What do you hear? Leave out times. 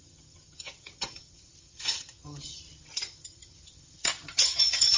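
Spanner and front-pulley (variator) parts of a Honda Vario 125's CVT clinking as the pulley is unbolted and pulled off by hand: scattered sharp metallic clicks.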